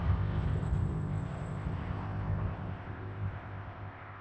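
Low engine rumble with a steady hum, strongest for about the first two and a half seconds, then fading.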